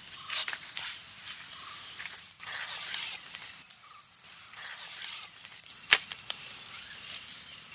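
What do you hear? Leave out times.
Insects chirring in a steady, high-pitched drone.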